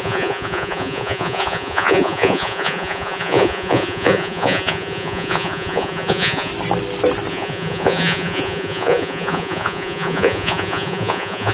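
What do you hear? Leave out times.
Coconut-cream chicken curry bubbling in a pan while a wooden spatula stirs it, scraping and knocking against the pan.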